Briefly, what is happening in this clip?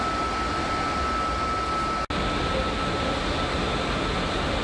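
Loud, steady machinery noise of a container ship's engine room under way, many machines blending into one dense din.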